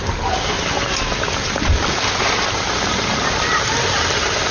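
Samosas deep-frying in hot oil in a metal pot: a steady sizzling hiss of bubbling oil, with a couple of sharp pops, cutting off just before the end.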